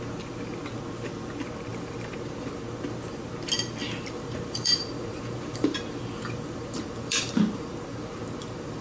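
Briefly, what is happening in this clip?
Utensils clinking on ceramic plates during a meal: faint scattered taps.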